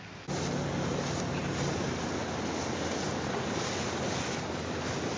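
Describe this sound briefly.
Small motorboat under way.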